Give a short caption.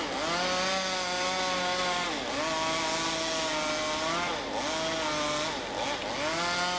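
Two-stroke chainsaw cutting in the tree, revved in short runs with its pitch dipping under load and climbing back again and again.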